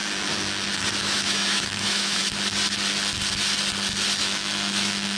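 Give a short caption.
Arc welder running a continuous weld on an aluminium tube frame.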